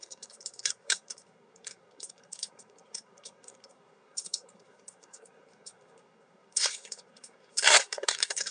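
A foil booster pack wrapper being handled: scattered small crinkles and crackles, then three louder tearing rustles in the last three seconds as the pack is ripped open.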